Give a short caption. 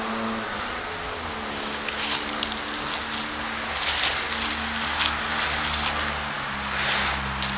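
A steady engine hum.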